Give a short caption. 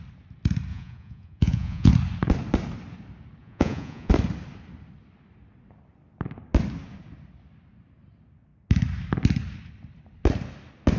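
Aerial fireworks bursting overhead.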